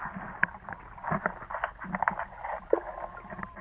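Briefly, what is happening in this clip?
River water sloshing and gurgling around a camera held underwater, heard muffled, with many small crackles and knocks.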